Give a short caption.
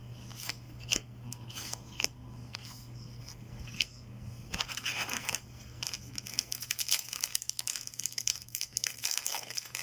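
Yu-Gi-Oh trading cards being flipped through and slid over one another in the hands, a run of light clicks and rustles.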